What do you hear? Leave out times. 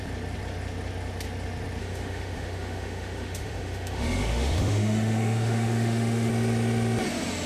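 An engine idling steadily.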